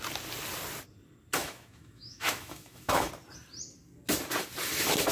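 A bird gives two short rising chirps, about one and a half and three and a half seconds in, among a run of loud, short bursts of noise.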